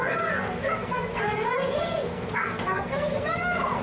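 A child's high voice humming or singing softly without words, a string of short notes that each rise and fall.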